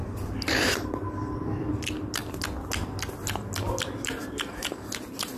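A short rustle, then a steady run of light, sharp clicks, about three or four a second, from about one and a half seconds in.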